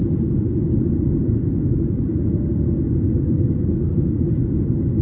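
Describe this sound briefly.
Steady low rumble inside the cabin of a Boeing 737-800 in flight: CFM56-7B turbofan engine noise and airflow, even and unbroken, with a faint steady high tone above it.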